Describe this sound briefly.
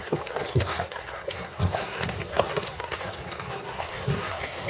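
Rhodesian Ridgeback puppies eating raw minced beef: a dense, continuous run of short smacking and chewing clicks from several pups at once.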